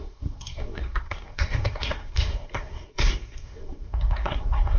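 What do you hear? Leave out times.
Computer keyboard typing: an irregular run of key clicks as text is deleted and typed.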